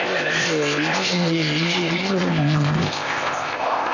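Folkrace cars racing through a dirt-track corner, engines held at high revs; the loudest engine note drops in pitch about two and a half seconds in as the driver lifts off.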